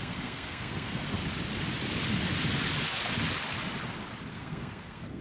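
Peugeot 205 driving through water covering the road, its tyres throwing up a rushing, hissing spray that swells as the car passes close by and then fades. Wind buffets the microphone throughout, and the sound drops out briefly near the end.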